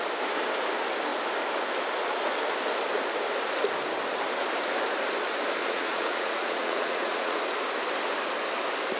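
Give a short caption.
Whitewater of a fast, rough-and-tumble mountain river rushing steadily over boulders in rapids and pocket water, loud and close.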